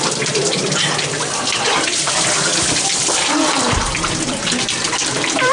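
Running water, a steady rushing hiss with scattered short knocks.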